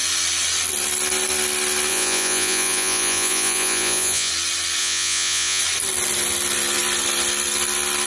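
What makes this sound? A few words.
hammer drill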